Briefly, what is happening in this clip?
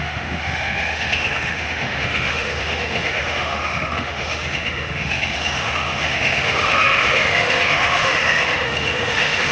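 G22UC diesel-electric freight locomotive's engine running steadily as it pulls its train, growing louder as it draws near, with the rumble and rattle of the freight cars on the rails.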